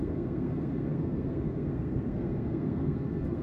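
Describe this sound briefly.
Steady cabin noise of a Boeing 737-800 in flight: a continuous roar of engines and airflow.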